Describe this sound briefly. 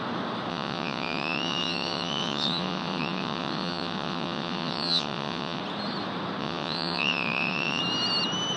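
Birds calling.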